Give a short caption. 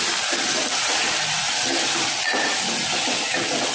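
A steel spoon stirring and scraping vegetables in a metal cooking pot.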